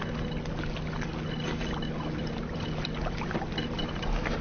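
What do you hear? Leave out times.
Water sloshing and trickling against a boat at the sea surface, over a steady low hum.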